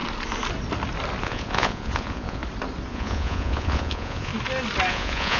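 Wind buffeting the microphone of a moving bicycle, with the tyres rumbling over a wooden boardwalk and a few sharp rattles; the wind rumble swells about three seconds in.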